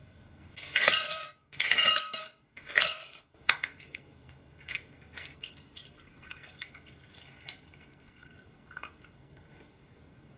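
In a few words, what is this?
glass clinking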